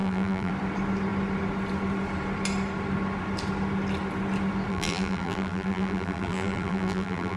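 A steady low hum from some appliance or motor, with a few sharp clinks of a metal spoon against a ceramic plate as food is scooped up.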